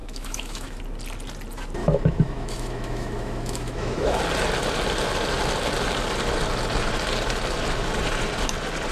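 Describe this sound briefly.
A few clinks of a ladle against a ceramic bowl as soup is served.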